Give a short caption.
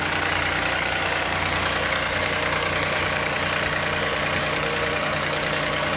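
Ford 515 industrial tractor's engine running steadily as the loader tractor is driven and turned, with no change in engine speed.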